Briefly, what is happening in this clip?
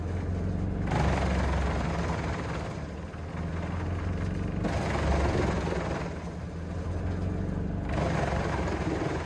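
Valtra T190 tractor driving a Junkkari HJ500 wood chipper at steady speed.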